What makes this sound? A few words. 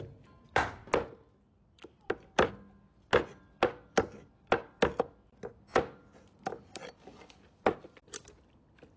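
cleaver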